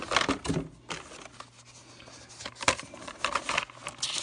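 Hot Wheels blister-pack cards being handled and flipped through by hand: cardboard and plastic rustling and clacking in short, irregular bursts.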